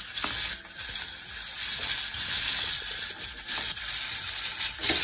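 Beef steak searing in hot oil in a frying pan: a steady sizzle, with a few light clicks.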